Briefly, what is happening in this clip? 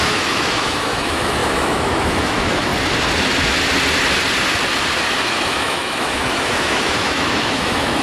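Freight train of open wagons loaded with scrap metal, hauled by a Siemens Vectron electric locomotive, rolling past without stopping.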